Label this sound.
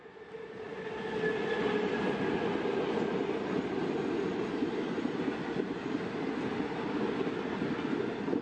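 freight train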